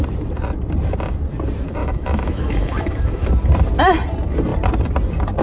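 Handling noise of a tissue-box holder being fitted onto a car sun visor: scattered small clicks and rustles over a steady low rumble. A brief hum of voice sounds about three and a half seconds in.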